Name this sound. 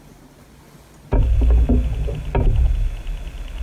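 LEGO bricks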